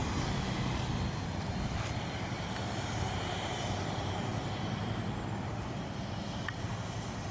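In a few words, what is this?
highway traffic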